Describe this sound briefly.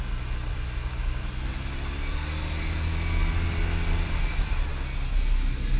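Polaris RZR side-by-side's engine running as it drives, its pitch rising and falling with the throttle. A few sharp knocks cut through.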